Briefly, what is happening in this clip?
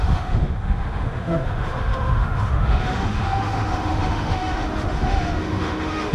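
Electric RC rock crawler with a Hobbywing AXE brushless motor crawling slowly over rock, over a constant low rumble.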